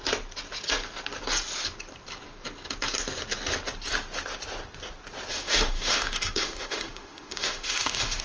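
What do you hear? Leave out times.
Cardboard mailer boxes being folded shut and handled on a desk, with paper rustling and light irregular knocks and taps.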